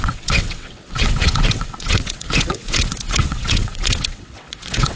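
Handling noise on a body-worn camera: a cloth sleeve and hand rubbing and knocking against it in irregular bursts of rustles and thumps.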